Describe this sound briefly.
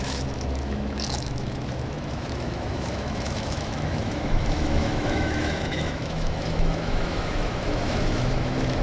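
Road traffic noise: vehicles running and passing.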